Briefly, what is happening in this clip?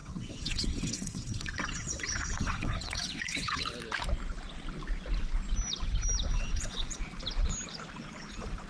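Canoe paddling on calm water: a wooden paddle blade dipping and pulling through the water, with water trickling and dripping off the blade between strokes.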